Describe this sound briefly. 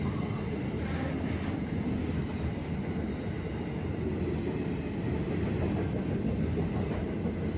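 A freight train of hopper wagons rolls past at close range, giving a steady rumble and clatter of wheels on the rails.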